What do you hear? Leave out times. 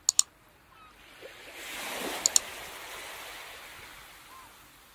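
Ocean surf.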